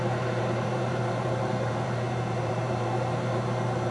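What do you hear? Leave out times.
Steady engine and road noise of a car driving, heard from inside the cabin, with a constant low hum underneath.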